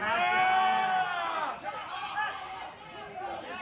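A person's long, drawn-out yell lasting about a second and a half, its pitch rising slightly and then falling away, followed by scattered shorter shouts and chatter.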